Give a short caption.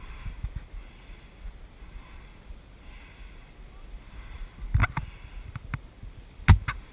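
Low rumble of wind and handling noise on a GoPro's microphone, broken by a handful of sharp clicks and knocks.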